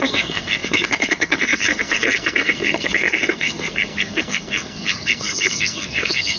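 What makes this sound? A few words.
duck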